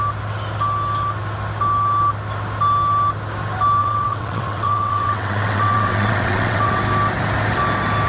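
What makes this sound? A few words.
truck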